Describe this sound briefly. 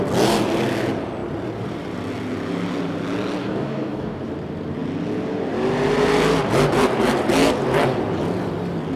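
Monster truck supercharged V8 engines revving hard and racing.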